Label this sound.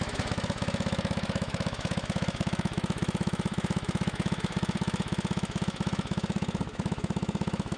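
tractor engine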